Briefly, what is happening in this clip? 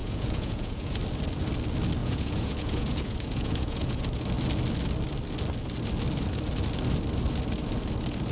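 Seat Leon 1M being driven on the road: a steady rush of tyre and road noise over a low rumble, with no distinct events.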